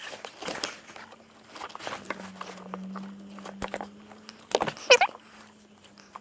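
Wire strippers working on thin CAN harness wires: a string of small irregular clicks and snips, with gloved hands rustling the wires. A short wavering squeak about five seconds in is the loudest sound.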